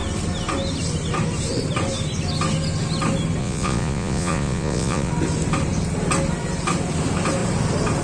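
Small birds chirping, with many short irregular chirps and clicks, over a steady low hum.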